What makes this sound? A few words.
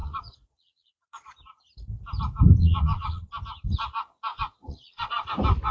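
goose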